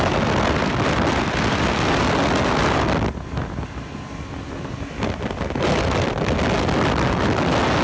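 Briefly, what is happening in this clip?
Snowmobile running at speed along a packed trail, its engine mixed with heavy wind buffeting on the microphone.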